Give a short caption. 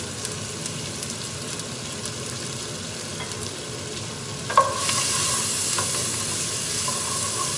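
Onion and curry leaves frying in hot oil in a steel pot, sizzling steadily as a wooden spoon stirs them, with occasional light knocks of the spoon on the pot.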